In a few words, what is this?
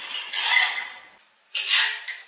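tile cutter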